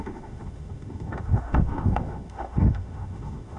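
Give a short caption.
Muffled underwater noise picked up through a speargun-mounted camera's housing: irregular swells of water rush and low knocks from the diver's movement, over a faint steady hum.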